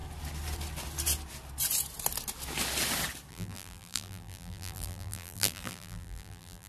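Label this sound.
rustling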